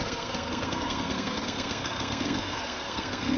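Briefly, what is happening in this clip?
Dirt bike engine running under constantly changing throttle, its note rising and falling again and again as the rider works the throttle on and off.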